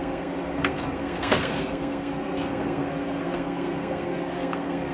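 Small plastic net pots being set into the holes of a plastic tote lid: scattered light clicks and taps, with a short clatter about a second and a half in the loudest, over a steady low hum.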